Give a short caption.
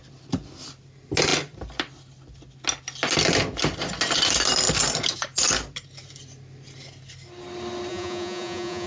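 Short runs of rasping strokes as a small hand saw cuts apart a thin wooden strip glued into the tread grooves of clamped wooden model wheels, with light clicks and rubbing from handling the work between them.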